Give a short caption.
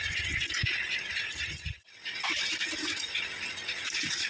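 Knife cutting a boal (wallago catfish) into steaks on a plastic cutting board: wet slicing and handling of the fish.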